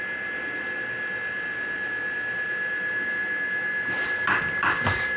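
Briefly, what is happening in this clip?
Stepper motors of a rolling pen plotter whining as the pen is dragged through baking soda.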